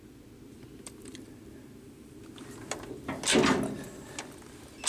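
Farmall B tractor engine being turned over by hand for a compression test: two short bursts of metallic clanking and ratcheting, about a second and a half apart, after a few quiet seconds.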